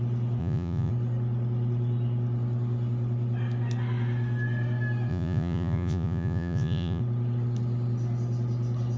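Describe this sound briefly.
A steady low hum.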